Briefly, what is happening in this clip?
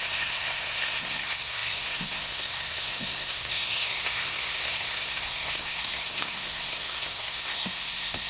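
Marinated chicken breasts frying in hot olive oil in a nonstick pan: a steady sizzling hiss, with now and then a light tap of a wooden spatula against the pan.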